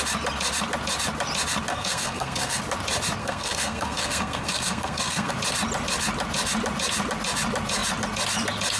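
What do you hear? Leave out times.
Old Hangzhou single-cylinder horizontal diesel engine being hand-cranked from cold after long storage, a few scattered clanks.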